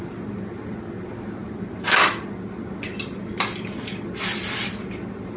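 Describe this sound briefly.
Small clicks and taps from handling a comb and hair clips while sectioning wig hair.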